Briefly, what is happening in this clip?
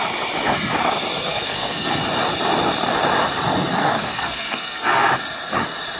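Burner flame hissing steadily as it plays on an aluminium drink can, with a few brief swells in level.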